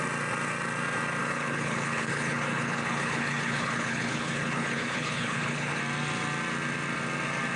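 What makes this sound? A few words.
lawn mower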